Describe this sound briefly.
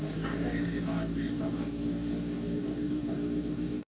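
Honda CBR650F's inline-four engine idling steadily.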